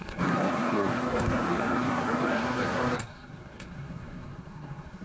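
HP LaserJet Pro MFP M126nw laser printer running its power-on start-up cycle. The internal mechanism runs steadily for about three seconds, with a single click partway through, then stops abruptly.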